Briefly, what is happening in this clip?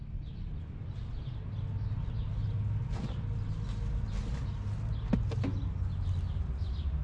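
Outdoor park ambience: a steady low wind rumble on the microphone under small birds chirping over and over.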